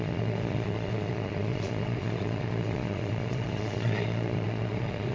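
Room tone: a steady low mechanical hum, with one short faint sound about three and a half seconds in.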